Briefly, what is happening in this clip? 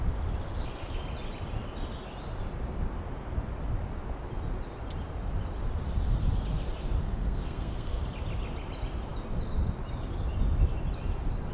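Small forest birds singing.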